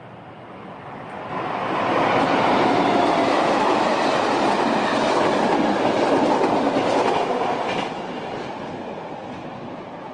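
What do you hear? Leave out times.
Express train hauled by a ZSSK class 757 diesel-electric locomotive passing close at speed.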